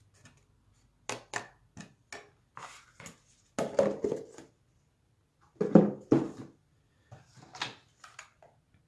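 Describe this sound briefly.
Scattered light clicks and taps of handling.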